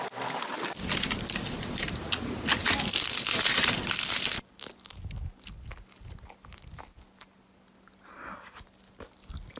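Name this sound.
slime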